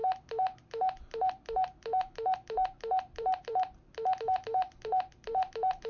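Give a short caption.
Baofeng UV-8HX handheld transceiver's key beeps as its buttons are pressed over and over.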